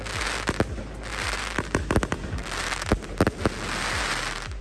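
Aerial firework cake firing a rapid series of sharp reports, several a second, with crackling hiss from the bursting stars swelling between them.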